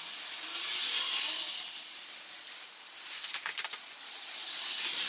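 Aerosol can of VHT caliper paint hissing as it sprays in passes over a brake caliper, with a few sharp clicks near the start and about three and a half seconds in.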